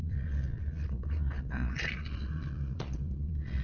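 A plastic embossing tray being handled and set down on a craft mat, with a light scraping rustle and a sharp click about two seconds in, then a lighter click about a second later.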